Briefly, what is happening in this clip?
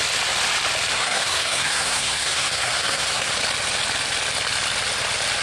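Thick septic sludge gushing and splattering out of a discharge hose into a soil furrow, with an engine running steadily underneath.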